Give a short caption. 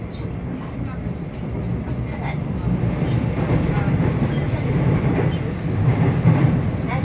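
A Seoul Metro Line 2 Hyundai Rotem train running, heard from inside the car by the doors: a steady low rumble of wheels on rail.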